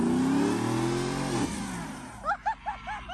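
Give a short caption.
Lifted pickup truck engines running with a deep, steady note.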